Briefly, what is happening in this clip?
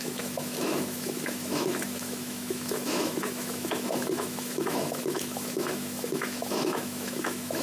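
Wet mouth sounds of a Greater Swiss Mountain Dog mother licking her newborn puppies while they nurse.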